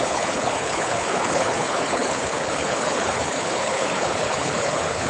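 Steady rushing of a flooded, muddy river flowing past the bank.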